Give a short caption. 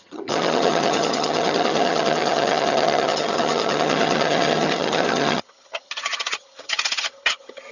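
Drill press driving a spindle into a clamped wooden board to make friction char.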